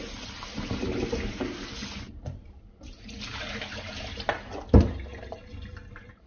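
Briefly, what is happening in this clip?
Kitchen tap running into a stainless-steel bowl of chestnuts in a steel sink while hands rub them clean.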